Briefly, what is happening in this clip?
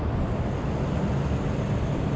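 City street traffic: a steady low rumble of motor vehicle engines and tyre noise.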